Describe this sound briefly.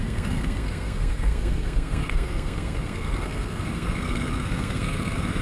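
Low, steady rumble of ATV engines running, mixed with wind buffeting the microphone.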